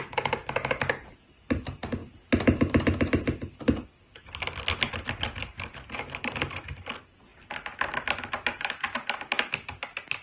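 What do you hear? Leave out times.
Typing sound test on a NovelKeys NK87 TKL mechanical keyboard with silk yellow linear switches in a hot-swap PCB, dampening pads between plate and PCB, and PBT dye-sub keycaps.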